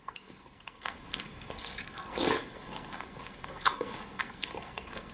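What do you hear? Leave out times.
Close-miked eating sounds: wet chewing, lip smacks and slurps of spicy chicken noodle soup with meatballs, with the clack of a wooden spoon and a fork against a ceramic bowl.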